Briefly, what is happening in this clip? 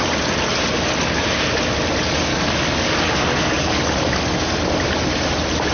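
Shaking table (gravity table concentrator) running: a steady wash of water flowing over the deck, over a low steady hum from the drive, with scattered faint clicks.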